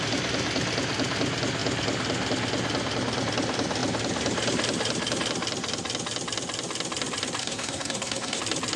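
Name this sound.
steam engine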